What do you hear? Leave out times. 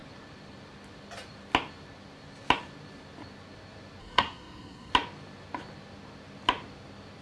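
Chef's knife slicing brown mushrooms thickly on a cutting board.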